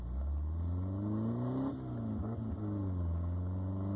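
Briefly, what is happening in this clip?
Air-cooled flat-four engine of a Porsche 356, heard from the open cockpit while driving.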